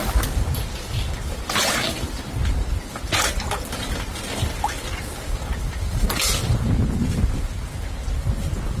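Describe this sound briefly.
Water sloshing and splashing in a backed-up drain inspection chamber as a drain rod is worked down through the standing water, with scattered sharp clicks and a steady low rumble.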